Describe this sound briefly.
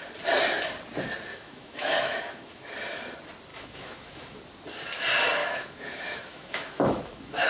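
A woman breathing hard from exertion.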